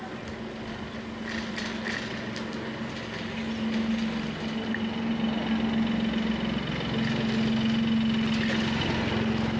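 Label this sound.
vehicle engine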